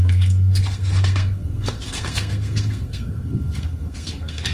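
Soft paper rustling and light clicks of a printed instruction booklet being leafed through, over a low hum that fades out about one and a half seconds in.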